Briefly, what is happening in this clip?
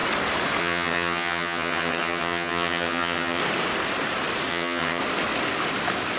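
Shallow mountain creek flowing over stones: a steady rush of running water.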